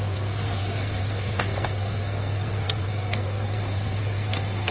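A steady low kitchen hum with faint hiss, broken by a few light taps of a wooden spatula against the pan as the turkey curry is stirred.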